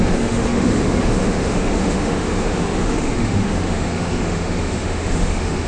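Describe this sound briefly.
Cabin noise inside a moving city bus: a steady low engine drone with road rumble and air-conditioning hiss, the engine note shifting slightly as the bus drives on.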